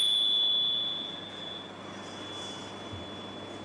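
Ching, Thai finger cymbals, struck once, ringing as one high clear tone that is loudest for about a second and fades away over about two seconds.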